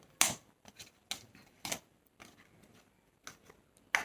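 A cardboard earphone box handled by hand: about half a dozen short, light clicks and scrapes at uneven spacing, the two loudest about half a second in and near the end.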